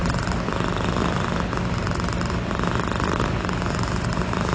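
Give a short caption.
Domestic cat purring steadily with the microphone pressed into its fur.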